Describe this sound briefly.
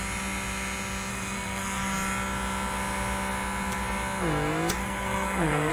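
Blackhead vacuum pore cleaner running with a steady electric motor hum.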